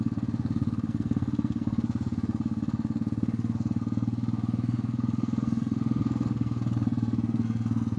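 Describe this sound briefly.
Motorcycle engine running at a steady speed while riding.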